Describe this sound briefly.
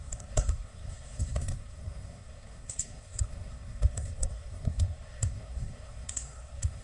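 Typing on a computer keyboard: irregular key presses and clicks.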